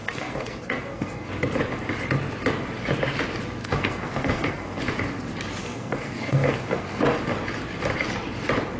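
Irregular light knocks and scrapes of an immersion blender's metal shaft against a plastic pitcher as raw cold-process soap batter is stirred by hand with the blender switched off. Two knocks, about a second in and just past seven seconds, are louder than the rest.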